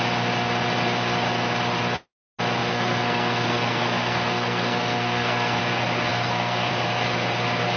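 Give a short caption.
Areca nut husk (supari chilka) grinding machine running steadily while husks are fed into it: a constant mechanical hum and whine with a rushing hiss.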